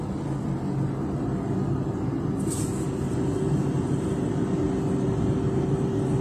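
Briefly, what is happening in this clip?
Automatic car wash's drying blowers running steadily, a loud rush of air with a low hum, heard from inside the car as the overhead dryer nozzle passes over the windshield.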